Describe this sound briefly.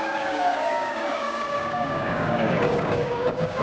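Formula 1 V10 engines running at very high revs in TV race footage: a high-pitched, pitched engine note.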